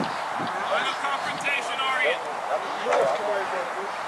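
Indistinct voices of players and sideline spectators calling across an outdoor soccer field, with a few short thuds of the soccer ball being kicked.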